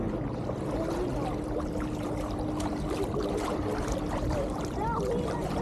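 Water rushing and splashing along the hull of a small boat under way. A steady hum sets in after about a second and stops near the end.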